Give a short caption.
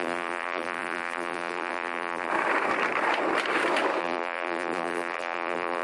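Skateboard wheels rolling over concrete pavement, a steady rumble with a few scattered clacks of the board.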